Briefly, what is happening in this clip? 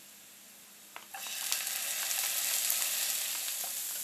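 Garlic, dried shrimp, shiitake and shredded napa cabbage sizzling in oil in a nonstick frying pan while a plastic spatula stirs and taps against the pan.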